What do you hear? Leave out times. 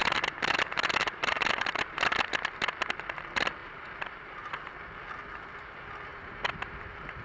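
Steel-framed mountain bike being ridden, heard from a camera mounted on it: rattles and knocks from the frame over a steady rush of tyre noise.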